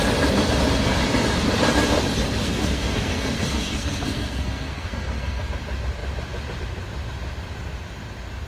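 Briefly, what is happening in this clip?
Freight cars of a coal train rolling past, wheels clacking over the rail joints.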